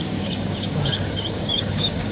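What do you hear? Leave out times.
Duckling on the fishing line as live bait, peeping.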